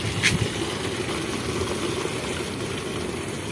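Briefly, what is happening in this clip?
Water from a garden hose running steadily into the soil of a potted tree in a plastic drum.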